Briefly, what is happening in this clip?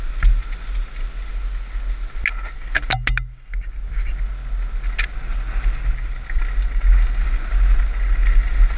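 Mountain bike descending a rough trail, heard from a camera carried on the bike or rider: a steady low wind rumble on the microphone with rattling and sharp knocks as the bike hits bumps.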